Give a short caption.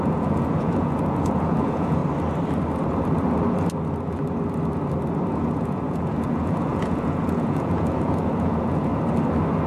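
Steady road noise inside a car cruising at highway speed: tyre noise on the road surface with wind and engine noise.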